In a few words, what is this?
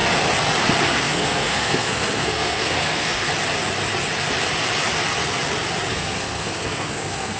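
volcanic eruption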